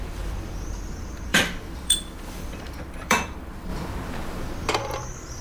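Breakfast tableware clinking: a glass set down on a tray, then a metal stovetop moka pot and a cup knocking together as coffee is poured. Three sharp clinks come about a second and a half apart, with a lighter one just after the first.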